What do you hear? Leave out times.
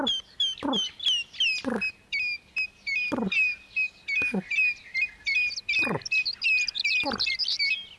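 Meerkats calling.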